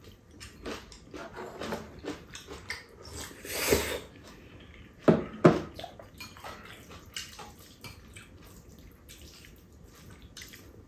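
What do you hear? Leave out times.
Close-up eating sounds: jjajang ramen noodles being slurped and chewed.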